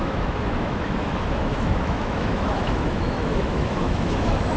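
Steady city traffic noise heard from a moving bicycle, a low, even rumble with no single standout event.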